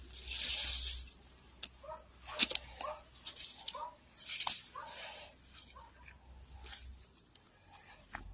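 Hands brushing aside dry pine needles and forest litter, with rustling and a few sharp snaps and crackles of twigs and needles.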